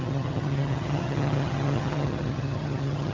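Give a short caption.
Toyota Sequoia's V8 engine running with a steady low drone.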